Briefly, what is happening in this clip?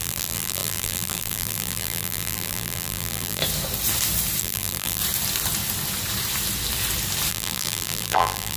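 Onion, garlic and ginger sizzling in hot oil in a stainless steel wok, stirred with a wooden spatula that clicks and scrapes against the pan now and then.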